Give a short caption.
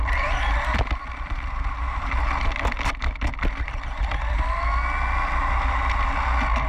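A 1/10-scale 4WD RC car's motor and drivetrain whining, the pitch repeatedly rising as it accelerates and dropping as it lets off, over a heavy low rumble from the onboard camera moving with the car, with scattered sharp knocks.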